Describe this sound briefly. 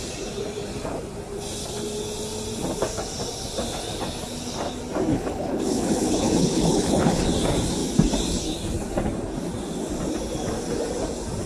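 Heritage electric tram running along its track, heard from the open top deck.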